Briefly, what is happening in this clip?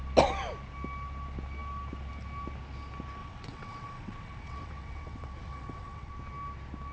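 Outdoor walking ambience: a steady low rumble under a thin steady high hum.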